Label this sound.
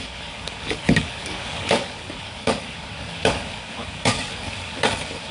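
cleaver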